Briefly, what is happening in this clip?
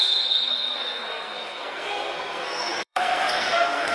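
A basketball being dribbled on a hardwood court, with voices echoing through an indoor arena.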